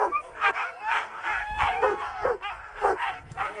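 Harnessed sled dogs barking and yipping over and over, about two to three calls a second.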